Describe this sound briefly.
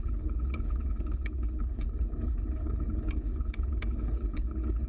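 Riding noise from a fixed-gear bicycle picked up by a camera mounted on the bike: heavy wind and road rumble with steady hum from the moving bike, dotted with frequent sharp ticks and knocks.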